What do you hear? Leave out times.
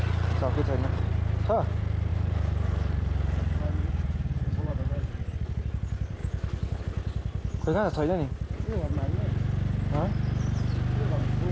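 Motor scooter engine running steadily while riding, with a person's voice talking over it at intervals.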